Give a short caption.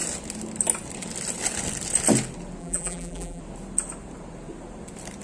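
Small zip-lock plastic bags crinkling as they are handled and opened, with light clinks and rattles from the metal drill accessories inside.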